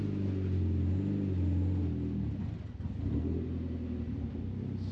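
Mitsubishi Lancer Evolution X's 4B11 turbocharged 2.0-litre four-cylinder engine running at low revs with a steady note. It dips briefly about three seconds in, then settles again at a slightly different pitch.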